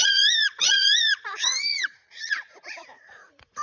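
Young children's high-pitched playful screams of laughter: three long, wavering shrieks in the first two seconds, then shorter squeals and giggles.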